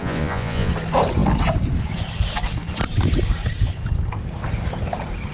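Spinning reel on a Favorite Ol Smoky combo clicking and ratcheting in rapid runs while a hooked snook pulls against the bent rod.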